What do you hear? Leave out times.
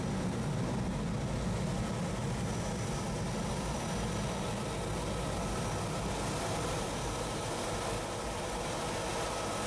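Boeing 737's jet engines at takeoff thrust during the takeoff roll.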